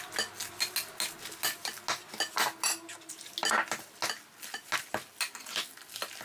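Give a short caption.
Thick, wet çemen (fenugreek spice paste) being kneaded by hand in a glass bowl, a quick run of clicks and taps against the glass.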